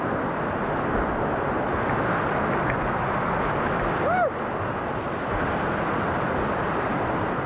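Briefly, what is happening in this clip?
Whitewater rapids rushing steadily: a loud, even rush of churning river water.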